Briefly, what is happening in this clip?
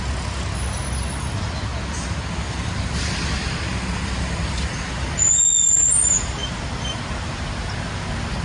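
Steady low rumble of road traffic.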